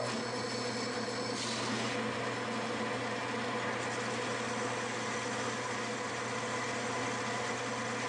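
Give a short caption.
Metal lathe starting up and running steadily while a cutoff tool plunge-cuts a groove in a small metal rod.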